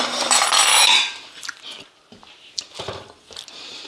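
Plates clattering and ringing as they are handled and set down, for about a second. Then faint knocks and scraping of kitchenware.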